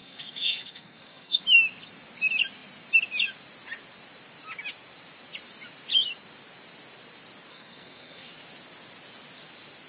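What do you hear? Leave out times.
Outdoor nature ambience: a steady high insect drone throughout.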